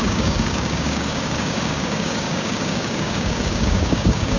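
WashTec SoftWash rollover car wash near the end of its brush pass: red-and-black foam brushes spinning against the car, giving a steady rushing noise over the low hum of the machine's motors. Two short knocks come about four seconds in.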